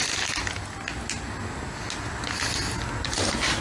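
Plastic packaging crinkling and crackling as a bagged set of sink supply hookups is handled, densest at first and then in scattered crackles, with one louder crackle about three and a half seconds in.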